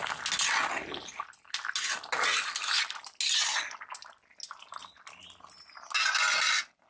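A metal spatula and spoon scrape and clink against a metal kadai and dishes while a curry is stirred. The sound comes in several short bursts, the loudest about six seconds in.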